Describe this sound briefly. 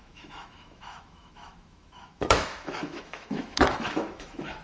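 Bulldog panting hard and fast from play.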